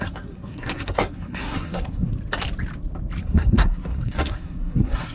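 Sea water lapping and splashing against a small outrigger boat, with wind buffeting the microphone. The wind rumble is strongest a little past halfway.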